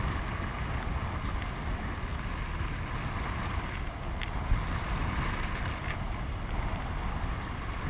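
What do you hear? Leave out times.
Wind from the paraglider's flight rushing over the microphone.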